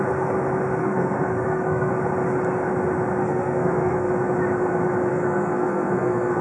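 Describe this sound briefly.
Jet engines of a taxiing CRJ regional jet, its rear-mounted GE CF34 turbofans running at taxi power: a steady roar with one constant low drone through it.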